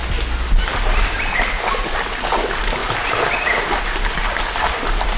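Short wild animal calls repeating about every two seconds over a steady, high-pitched insect chorus.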